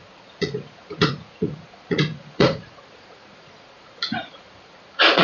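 Short scraping and rustling noises close to the microphone, roughly twice a second, while a screw is worked into a laptop hinge bracket, with a louder scrape near the end.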